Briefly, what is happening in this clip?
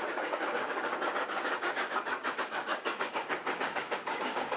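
Narrow-gauge K-36 class steam locomotive 487 working steam.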